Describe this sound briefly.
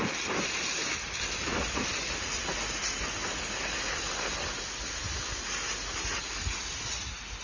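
Fire hose nozzle spraying a steady, hissing jet of water onto burnt ground and rocks.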